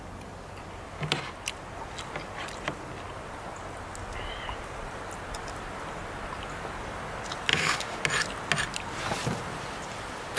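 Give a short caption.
A person eating at the table: a few light clicks of a metal spoon against a plastic tray.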